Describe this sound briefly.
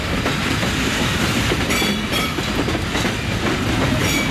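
Freight train of boxcars rolling past, wheels clattering over the rail joints.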